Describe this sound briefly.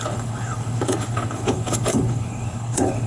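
Scattered light clicks and knocks of plastic and metal parts being handled as the fuel pump assembly and its retaining plate are seated in the fuel tank opening.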